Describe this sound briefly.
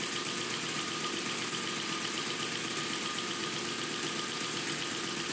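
Friden ACG mechanical calculator running on continuously: its motor and gear train cycle over and over with a steady, fast, even beat as the machine keeps counting without stopping.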